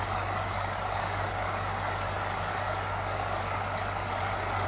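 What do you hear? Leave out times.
Diesel engines of heavy crawler equipment, sidebooms and a dozer, running steadily.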